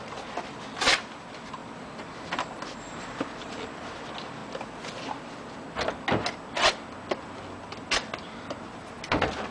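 Artwork being ripped apart by hand: a few separate sharp rips and cracks, then a dense run of them about nine and a half seconds in.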